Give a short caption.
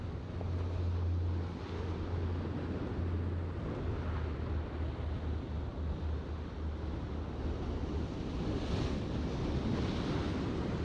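Ocean surf breaking and washing over jetty rocks, with wind buffeting the microphone and a steady low hum underneath.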